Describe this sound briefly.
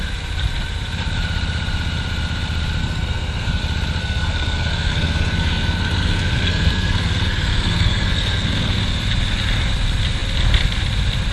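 Cruiser motorcycle's engine running steadily at road speed, heard from the rider's seat over a dense low rumble.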